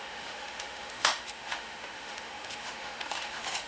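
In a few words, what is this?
BB pellets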